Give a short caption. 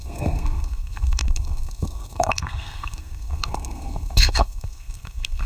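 Underwater noise of a diver at work.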